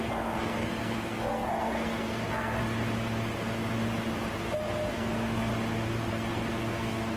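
NYC subway train running with a steady low hum over a noisy rumble.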